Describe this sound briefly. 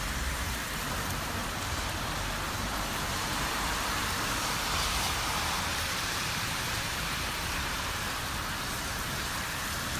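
Heavy rain falling steadily in a constant hiss.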